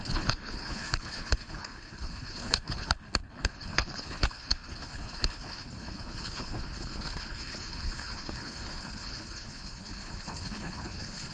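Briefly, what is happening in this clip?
Wind rushing over the microphone and skis sliding over packed snow during a downhill run.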